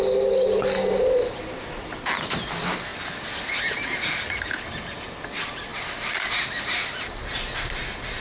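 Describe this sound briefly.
Steady high-pitched insect drone.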